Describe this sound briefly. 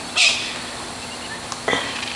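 Wild cockatoos giving short, harsh calls, several separate ones with gaps between them.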